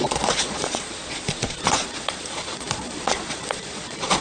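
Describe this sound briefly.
Knife shaving a bark-covered stick braced on a wooden round.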